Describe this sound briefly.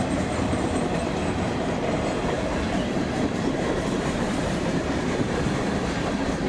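Freight cars rolling past at speed, a steady rumble with clickety-clack of the wheels over the rail joints.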